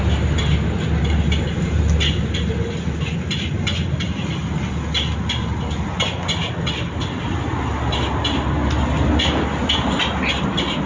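Street ambience: a steady low rumble of traffic and engines, with irregular sharp clinks scattered through it, thickest near the end.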